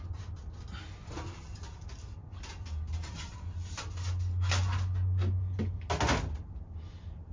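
Knocks and clatter of sheet-metal stove-pipe trim plates being handled and set down on a wooden bench, with one louder clank a little past halfway, over a steady low hum.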